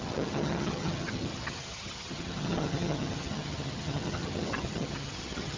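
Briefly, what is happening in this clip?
Heavy rain falling with rolling thunder.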